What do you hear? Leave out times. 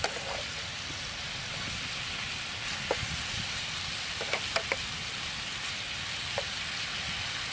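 Beef and vegetables stir-frying in a frying pan: a steady sizzle, with a few scattered knocks of a wooden spatula against the pan as the food is stirred.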